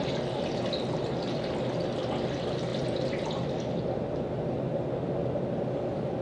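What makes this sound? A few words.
pouring water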